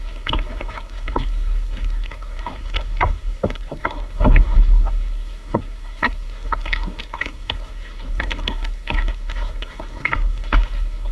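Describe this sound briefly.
Double-bladed kayak paddle dipping and pulling through the water, with irregular splashes and water drips pattering onto the plastic hull of a sit-on-top kayak.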